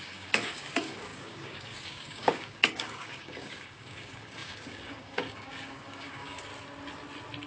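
A spatula stirring and scraping a thick fish and pea curry in a wok, the sauce sizzling steadily underneath, with a few sharp knocks of the spatula against the pan.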